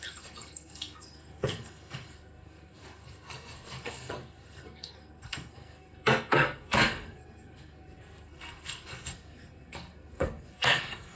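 Kitchen knife knocking on a wooden cutting board while raw chicken thighs are cut up: three sharp knocks in quick succession about six seconds in, one more near the end, with lighter taps and handling between.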